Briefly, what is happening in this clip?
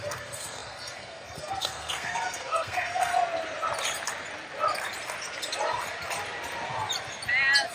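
Basketball bouncing on a hardwood gym floor during a game, with indistinct shouts of players and spectators in a large hall.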